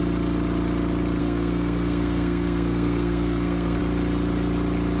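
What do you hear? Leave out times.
Timber Harvester bandsaw mill running at a steady speed: a steady engine drone with an even hiss above it.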